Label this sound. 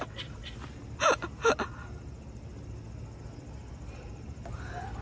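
voice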